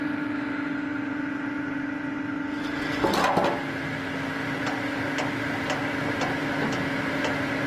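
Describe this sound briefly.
Firewood processing machinery running with a steady motor hum, its saw cutting through logs with a high whine that comes in briefly a few times. Split pieces of firewood clatter and knock as they drop.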